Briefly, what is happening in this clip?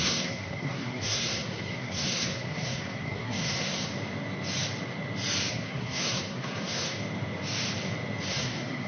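Broom sweeping a wet floor.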